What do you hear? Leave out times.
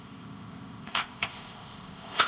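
Steady high-pitched chirring of crickets.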